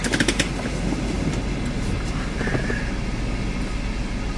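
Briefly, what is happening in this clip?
Steady low rumble with a rushing noise of wind and a vehicle, heard from inside the car.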